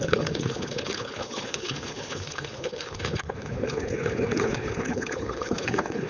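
Underwater noise picked up by a diver's camera: a steady low rush of water and bubbles with many scattered sharp crackling clicks. It grows louder and deeper from about three and a half seconds in.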